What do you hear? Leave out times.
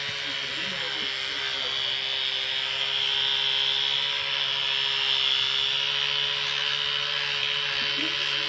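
Electric toothbrush running with a steady hum as its head brushes a dog's teeth.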